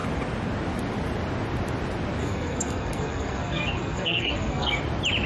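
Steady low outdoor background rumble. In the last two seconds a bird gives several quick clusters of short, falling chirps.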